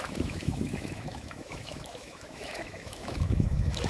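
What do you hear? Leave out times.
Small waves lapping and washing over pebbles and rocks at a lake's edge, close to the microphone.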